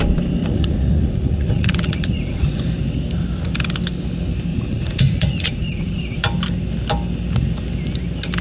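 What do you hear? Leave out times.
Irregular metallic clicks and clinks of a socket wrench working lug nuts as a car wheel is bolted on, some with a short ring.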